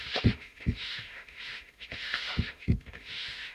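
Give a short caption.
A hand rubbing and stirring fine grated soap powder in a plastic bowl.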